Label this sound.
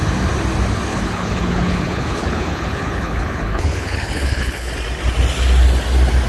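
ambient noise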